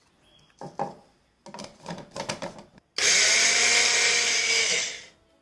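A few knocks and rattles as rolled oats go into a small mixer-grinder jar. Then the electric mixer grinder runs loud and steady for about two seconds, grinding the dry oats to powder, and winds down.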